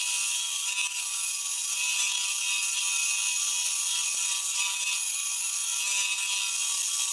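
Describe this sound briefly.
Vertical bandsaw cutting thick aluminium angle plate, the blade running through the metal along a curved line with a steady, high-pitched hiss and a few faint steady tones underneath.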